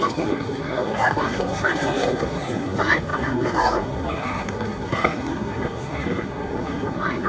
Neukölln, Berlin, Deutschland - Berlin. Tempelhofer Feld
Standort: Auf der ehmaligen Start- und Landebahn, östliches Ende. Blick Richtung Nordwest.
Kurzbeschreibung: Fußballspielende Kinder, Passanten im Gespräch, Radfahrer, Wind.
Field Recording für die Publikation von Gerhard Paul, Ralph Schock (Hg.) (2013): Sound des Jahrhunderts. Geräusche, Töne, Stimmen - 1889 bis heute (Buch, DVD). Bonn: Bundeszentrale für politische Bildung. ISBN: 978-3-8389-7096-7
Berlin, Germany, 27 April 2012, 17:30